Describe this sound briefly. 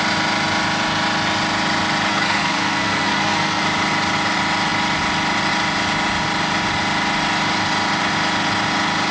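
White 9564 truck's Detroit Diesel engine idling steadily.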